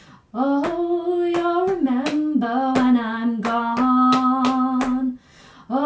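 A woman singing long held notes over a steady hand-percussion beat of sharp hits, about two to three a second. The voice and beat stop briefly at the start and again near the end.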